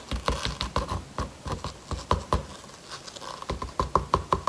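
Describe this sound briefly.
Handling noises from a paint cup and stretched canvas on a padded work table: light scratching and rustling.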